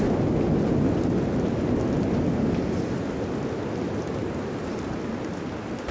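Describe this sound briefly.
Steady rainfall in a conifer forest, with thunder rumbling low underneath.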